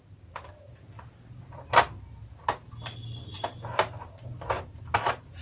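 Irregular clicks and knocks from the plastic mechanism of an opened Epson L361 inkjet printer being handled, the sharpest about two seconds in, over a low steady hum.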